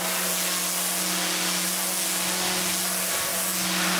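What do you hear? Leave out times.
Pressure washer blasting dirt and marine growth off a steel ship's hull.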